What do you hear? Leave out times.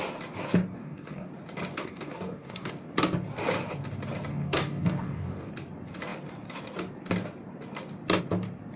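Sewing machine stitching slowly alongside a pearl-bead lace, a steady low hum with irregular clicks and knocks of the needle mechanism. It is run gently because a hurried stitch near the pearls can break the needle.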